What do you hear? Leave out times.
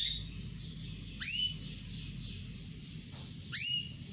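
Female canary calling to a male.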